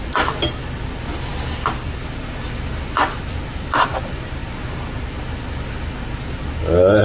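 Four sharp, scattered clicks of kitchen utensils as fettuccine is twisted and served, then a brief wordless voice near the end.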